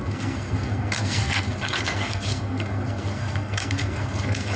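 Kraft-paper mailer crinkling and rustling as it is handled, a scatter of short crisp crackles, over a steady low hum.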